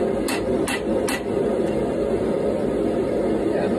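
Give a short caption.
Hand hammer striking hot steel on an anvil while forging a GoMai blade: three quick blows, a short pause, four more.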